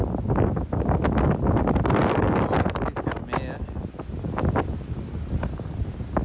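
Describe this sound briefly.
Strong gusting wind buffeting the microphone.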